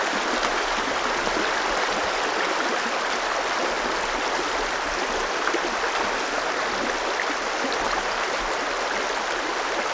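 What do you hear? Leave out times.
Shallow river running over stones and gravel, a steady rushing hiss.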